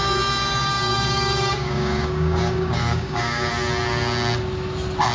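Truck air horns blowing, one long blast held for about two seconds and then several shorter toots, over the diesel engines of semi-truck tractor units driving past.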